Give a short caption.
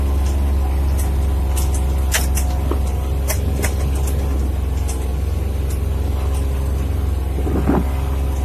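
A farm vehicle's engine running steadily while driving over a grass field, with a few sharp clicks and knocks scattered through it.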